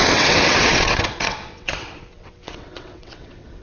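Packing tape being pulled off its roll in a tabletop tape dispenser: a steady, noisy unwind for about a second and a half that then fades out, followed by a few light clicks.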